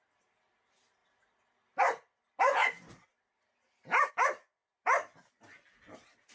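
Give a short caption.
Dog barking.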